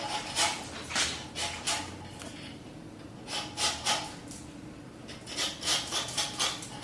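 Hand tool shaving and scraping a block of clear ice in quick strokes, about three a second, in three runs with short pauses between them.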